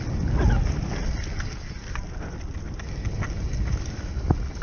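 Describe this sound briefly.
Wind buffeting the microphone of a rider-worn camera on a mountain bike descending a dirt trail. The tyres rumble over dirt and leaves, and scattered knocks and rattles come from the bike over bumps.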